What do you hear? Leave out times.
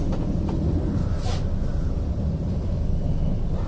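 Steady low rumble of the Vande Bharat (Train 18) electric trainset running at speed, heard from inside the coach, with a few short clicks from the wheels on the track.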